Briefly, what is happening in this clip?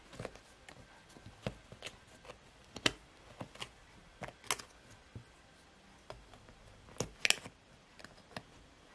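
Wooden jigsaw puzzle pieces clicking and tapping against the wooden puzzle board and each other as a toddler handles and fits them: irregular sharp clicks, a few of them louder.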